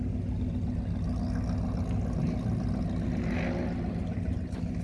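An engine running steadily, a low even hum that holds one pitch throughout.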